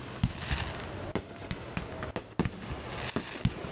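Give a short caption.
Fireworks display: aerial shells and firecrackers going off in a rapid, irregular string of sharp bangs and pops, some in quick clusters, with stretches of hiss between them.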